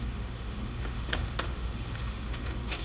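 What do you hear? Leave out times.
Small RC car drive-line parts being handled and fitted by hand.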